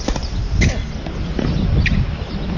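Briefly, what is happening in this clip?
Tennis ball knocking a few times off the hard court and racket, sharp single knocks.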